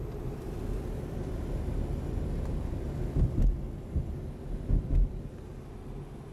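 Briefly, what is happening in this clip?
Car driving, heard from inside the cabin: a steady low rumble of engine and road noise.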